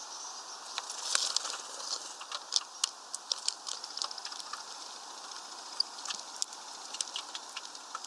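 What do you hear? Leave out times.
Irregular clicks and taps of small birds, a European greenfinch and a great tit, pecking and cracking sunflower seeds and shuffling on a feeder's plastic tray, over a steady background hiss.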